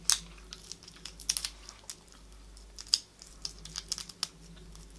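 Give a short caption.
Boiled prawn shells cracking and tearing as they are peeled by hand: a run of irregular crackles and small clicks.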